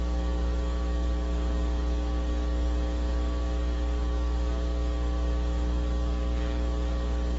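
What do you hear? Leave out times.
Steady electrical mains hum carried on the audio feed, a strong low tone with a long ladder of overtones, unchanging throughout.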